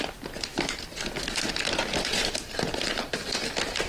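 Clear plastic bags of polyurethane bushings crinkling and rustling as hands rummage through them in a cardboard box, in an irregular run of crackles with one sharper tick about three and a half seconds in.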